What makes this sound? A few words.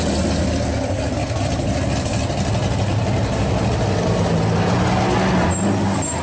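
car exhaust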